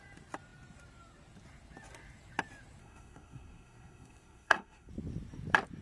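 Meat cleaver chopping catfish into pieces on a thick round wooden chopping block: about six sharp chops at uneven intervals, the two loudest near the end.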